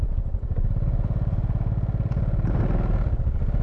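Small motorbike engine running steadily as the bike rides along.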